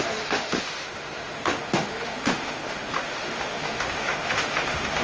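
Party poppers and confetti going off in a string of sharp, irregular pops over a steady hiss. Then several people clap in scattered, lighter claps.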